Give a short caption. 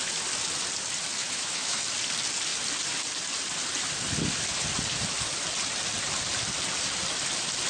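Heavy hurricane rain falling steadily, a constant hiss.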